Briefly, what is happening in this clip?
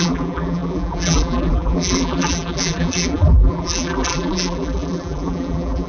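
Wind buffeting the microphone.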